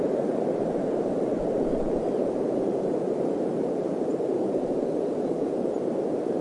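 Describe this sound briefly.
Steady wind blowing.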